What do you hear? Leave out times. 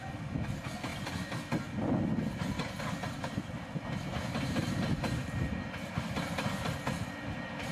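Freight train wagons rolling past: steel wheels clicking over the rail joints, the sound swelling and dipping as each wagon goes by.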